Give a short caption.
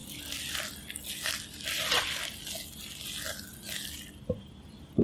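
Wooden spatula stirring flour into thick apple muffin batter in a glass bowl: uneven scraping and squishing strokes through the dry, clumpy dough, ending in a few soft knocks.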